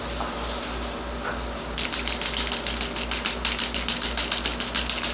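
A rapid, even clatter of sharp clicks, about eight a second, starting about two seconds in over a steady low hum.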